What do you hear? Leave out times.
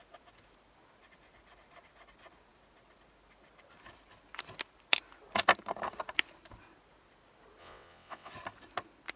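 Ohuhu alcohol marker caps and barrels clicking and knocking on the desk as markers are capped, set down and picked up, in two short clusters.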